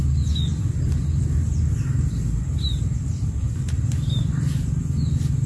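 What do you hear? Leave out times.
Outdoor ambience.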